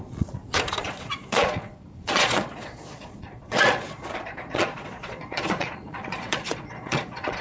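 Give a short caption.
Metal ladder being shifted and set against the house siding.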